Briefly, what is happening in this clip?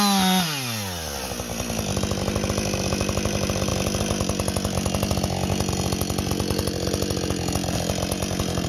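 A 60cc professional two-stroke chainsaw cutting at full throttle.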